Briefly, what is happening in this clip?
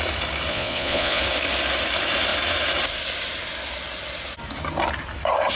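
Veggie chunks sizzling in an aluminium pot while a metal spoon stirs and scrapes them, with repeated short clicks and scrapes.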